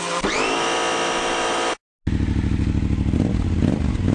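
Electric pressure washer running while spraying, its motor whine rising sharply to a higher steady pitch about half a second in. After a cut about two seconds in, a low, rapidly pulsing engine-like running sound.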